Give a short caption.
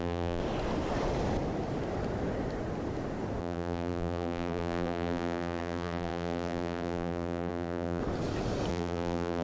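Breaking surf washing in and out, swelling and easing as each wave comes through, with wind buffeting the microphone.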